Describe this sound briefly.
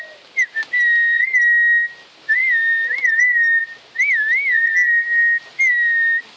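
Pet lory whistling a run of clear notes at about one pitch. Most are held steady, and some break into quick wavering warbles, with short pauses between them.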